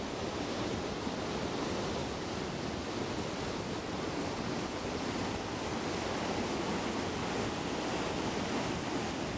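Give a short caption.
Steady rushing of the Salto Grande waterfall and the white-water rapids above it on the Paine River, a dense, unbroken wash of water noise. Wind buffets the microphone at times.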